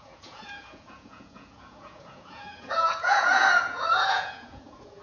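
A rooster crowing once, about three seconds in, lasting about a second and a half.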